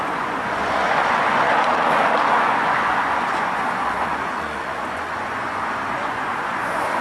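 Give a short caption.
Car traffic passing on a street.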